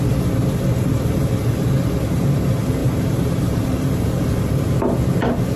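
Two short, sharp taps about half a second apart near the end, over a steady low background hum.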